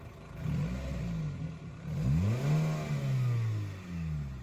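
Suzuki Swift 16-valve petrol engine being revved by hand at the throttle a few times: the pitch rises and falls back each time, the highest rev about halfway through, then it settles toward idle. The throttle body has just been cleaned, and the engine revs and returns smoothly.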